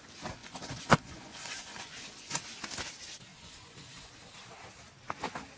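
Handfuls of wet mud being thrown and slapped onto a bamboo-lattice wall: irregular wet slaps and pats, the loudest a little under a second in, with a quick cluster near the end.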